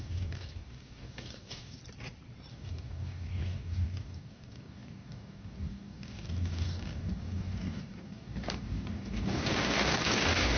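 Potting soil being handled by hand into a pot: soft rustling and crumbling as handfuls are dropped and pressed down, with a louder stretch of rustling near the end.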